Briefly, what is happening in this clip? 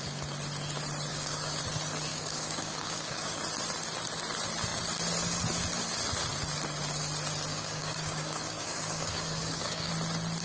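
Aubergine and meat kebabs sizzling and crackling on skewers over charcoal embers: a steady hiss with scattered small pops, under a low steady hum.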